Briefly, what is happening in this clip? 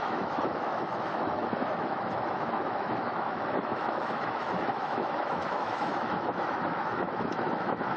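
Steady wind rushing over the microphone mixed with road and traffic noise, heard from the upper deck of a double-decker bus moving at speed across a bridge.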